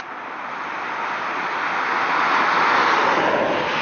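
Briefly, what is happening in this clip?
A road vehicle driving past.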